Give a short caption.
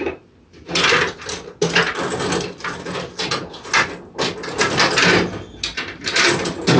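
Irregular knocks, clatters and rustling from things being handled close to a covered microphone.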